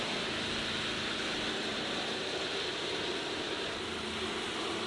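Pickup truck doing a burnout: the rear tyres spin on concrete while the engine is held at high revs, making a steady, loud noise.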